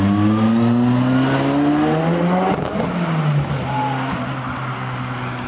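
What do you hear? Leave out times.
Ford Escort RS Cosworth race car's turbocharged four-cylinder YB engine accelerating hard as the car drives past.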